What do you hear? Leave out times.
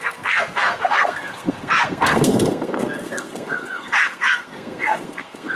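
Dutch Shepherd barking in short, sharp bursts, mixed with high arching whines, while being agitated by a decoy in protection bite work.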